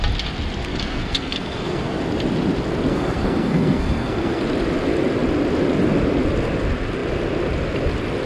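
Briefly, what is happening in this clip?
Chicken pieces frying in hot oil in a cast-iron Dutch oven: a steady sizzle and bubbling with a few small pops. Wind buffets the microphone with a low rumble, and surf runs underneath.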